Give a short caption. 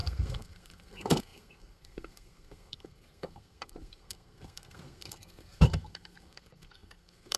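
Knocks and clicks of gear being handled on a boat deck.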